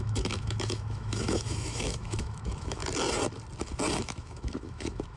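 Plastic bubble-wrap packaging being pulled and crumpled by hand, giving an irregular run of crinkling and rustling that is loudest a little past halfway.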